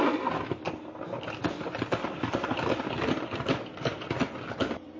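Salad spinner spinning a load of wet cut Yukon Gold potato fries, a rattling whir with many clicks, to throw off water before the first fry. It starts just after the beginning and stops abruptly about five seconds in.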